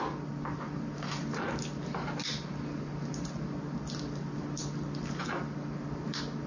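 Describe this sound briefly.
Small clicks, taps and short scrapes of a hand tool prying at the edge of a metal-bodied Asus Zenfone smartphone being taken apart, in irregular bursts.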